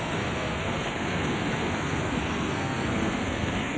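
Floodwater rushing: a swollen, muddy river in spate running fast and churning, a steady rush of water.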